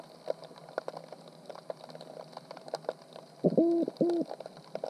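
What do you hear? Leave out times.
Underwater sound picked up by a camera inside a submerged crab trap: a constant crackle of sharp clicks.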